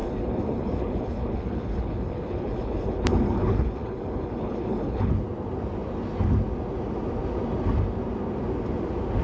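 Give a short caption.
Car cabin noise at expressway speed: a steady low rumble of engine and tyres on the road.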